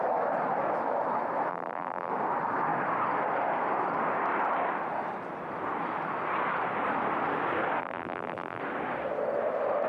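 Jet engine noise from Blue Angels F/A-18 Hornets flying past: a loud rushing roar that swells and eases several times.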